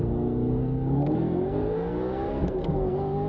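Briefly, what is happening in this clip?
Straight-piped, APR-tuned Audi R8 V8 heard from inside the cabin under acceleration.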